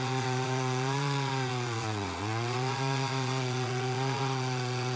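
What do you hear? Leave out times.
Two-stroke chainsaw cutting into a tree stump at high revs.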